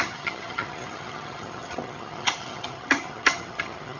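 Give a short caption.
Irregular sharp clicks and taps of metal and plastic roof-rack hardware being handled as a kayak is secured on a Yakima Showdown load-assist rack, the security pin and straps being fitted.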